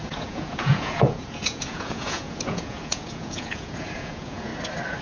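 Chopsticks clicking and tapping as food is picked up from the dishes: a few short, sharp clicks, the loudest about a second in.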